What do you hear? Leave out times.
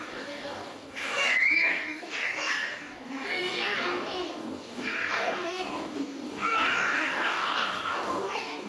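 A group of young girls chattering and calling out over one another.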